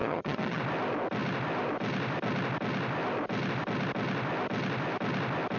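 Muzzle-loading naval cannon of a sailing warship firing a broadside, many shots in quick succession running together into a continuous loud roar of blasts.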